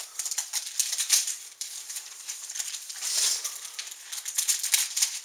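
Gift-wrapping paper and tape rustling and crinkling under the fingers, in irregular small crackles and clicks, with a fuller rustle about halfway through.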